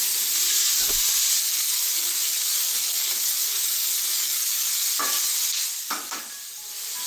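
Chopped onions and capsicum sizzling in hot oil in an aluminium kadai on high heat, with a metal spatula scraping and clinking against the pan as they are stirred. The sizzle dips briefly about six and a half seconds in, then picks up again.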